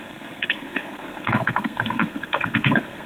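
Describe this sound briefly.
Computer keyboard typing, faint.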